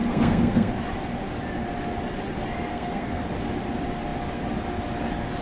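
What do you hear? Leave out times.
Taipei Metro C301 electric train standing at the platform with its doors open: a steady hum carrying a constant tone over station background noise.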